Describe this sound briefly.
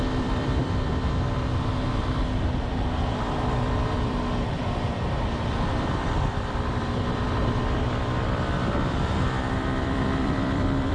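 Yamaha Y15ZR's 150 cc single-cylinder four-stroke engine on its standard exhaust, running at highway speed over a steady low rush of wind.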